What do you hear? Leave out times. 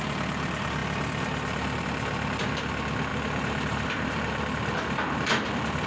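Engine idling steadily.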